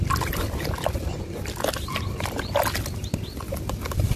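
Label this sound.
wet mud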